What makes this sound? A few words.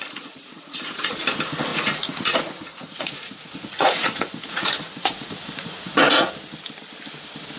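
spoon in pot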